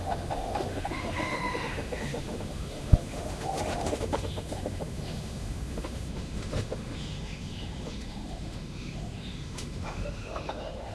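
A young chicken making short calls, with small scratchy clicks from its feet on the net. A single sharp tap comes about three seconds in, and near the end its wings flutter as it hops off.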